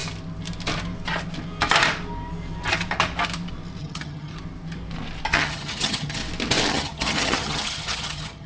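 Snack-bar kitchen clatter: irregular clinks and knocks of metal utensils and dishes, busiest about one and a half seconds in and again near the end, over a steady low hum.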